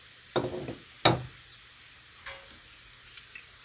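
A few sharp metallic clicks and knocks in the first second and a half as the magazine of a Ruger Mark III .22 pistol is released and drawn out of the grip, then laid on a wooden table. Fainter ticks of handling follow.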